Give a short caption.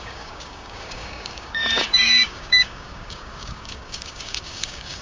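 Handheld metal-detecting pinpointer beeping as it is worked in a dug hole.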